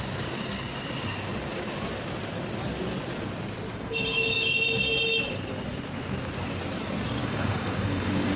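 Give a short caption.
Steady city street noise.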